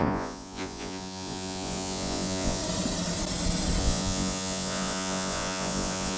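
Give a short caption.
A brazing torch being lit with a flint striker.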